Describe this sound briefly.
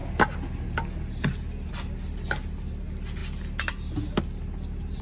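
Metal ladle clinking against the rim of a large aluminium cooking pot and ceramic bowls as broth is ladled out, in about ten irregular sharp clinks over a steady low background hum.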